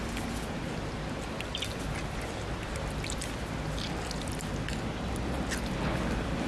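A lemon half squeezed by hand over a bowl of soup: faint wet squishing, with scattered small clicks and drips of juice falling into the broth.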